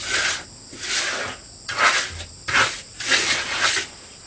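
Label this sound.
hand tool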